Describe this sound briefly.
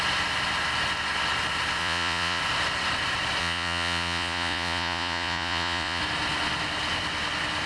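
Fire tender's diesel engine running steadily to drive its fire pump, with the roof water cannon jetting water.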